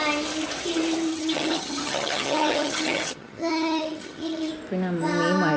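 Kitchen tap running into a steel plate in a stainless-steel sink while hands wash in it; the water stops about two and a half seconds in. A voice sings held notes over it throughout, louder near the end.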